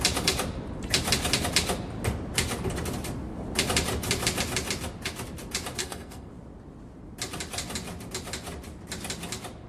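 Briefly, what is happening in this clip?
Typing on keys: rapid runs of clicks in bursts broken by short pauses, over a faint low steady hum.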